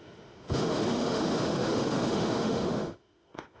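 Hot air balloon's propane burner firing in one blast of about two and a half seconds, starting and cutting off sharply, followed by a single click.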